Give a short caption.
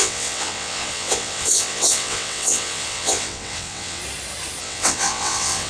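A metal spatula tapping and scraping against a wok while greens are stir-fried.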